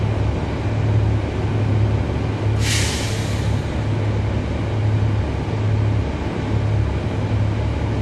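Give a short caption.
A NABI 40-SFW transit bus's Cummins ISL9 diesel engine running with a steady low drone.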